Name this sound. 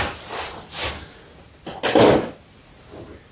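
ratchet wrench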